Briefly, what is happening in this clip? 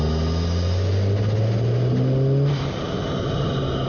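Audi S3's turbocharged 2.0-litre four-cylinder heard up close through an APR carbon-fibre open cone intake: the engine runs steadily.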